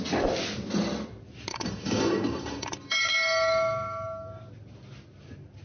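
Stainless-steel parts of an empty electric deep fryer being handled: rattling and scraping metal with a few clicks, then a piece is struck about two and a half seconds in and rings like a bell for about a second and a half.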